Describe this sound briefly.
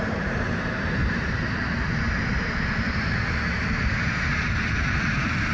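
A Cessna 172 Skyhawk lands and rolls out on the runway, its single piston engine and propeller running at low power.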